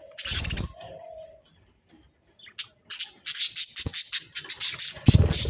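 Pet budgerigars chirping and squawking. A short loud call comes about half a second in, then a brief steady note. From about three seconds a fast run of sharp chirps follows, with a flutter of wings near the end as one bird takes off.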